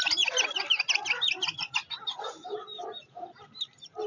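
Small birds chirping: a fast run of repeated high chirps, about eight a second, through the first two seconds, then scattered single calls, over lower short notes repeated throughout.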